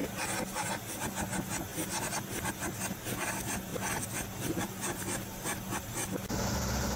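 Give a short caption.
Felt-tip marker writing on a paper label over a cardboard box.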